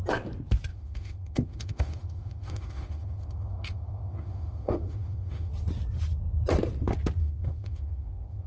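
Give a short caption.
Axe splitting short rounds of firewood on a chopping block.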